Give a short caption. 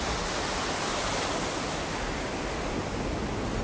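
Ocean surf: waves breaking and washing in as a steady hiss of white water.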